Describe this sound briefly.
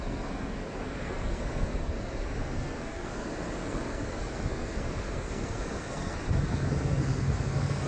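Ocean surf washing in and out in the shallows, with wind buffeting the microphone.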